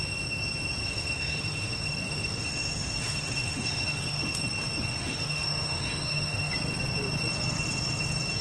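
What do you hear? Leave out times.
Steady high-pitched insect drone, one unbroken tone, over a low rumble of outdoor background noise.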